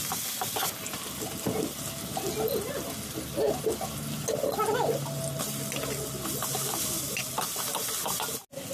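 Sliced onions sizzling in hot oil in an iron wok, with a steel ladle scraping and clinking against the pan as they are stirred.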